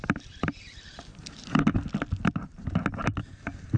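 Irregular knocks and clicks from handling a spinning rod and landing a small Atlantic mackerel on a wooden pier, loudest about halfway through.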